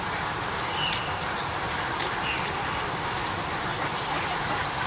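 Steady outdoor background hiss with a few short, high bird chirps scattered through it.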